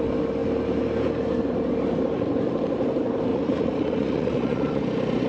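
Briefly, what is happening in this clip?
The humming bow (guangan) of a Balinese kite droning on one steady pitch in strong wind, with a rush of wind over it.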